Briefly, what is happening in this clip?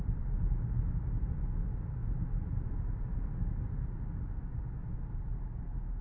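Car driving, heard from inside the cabin.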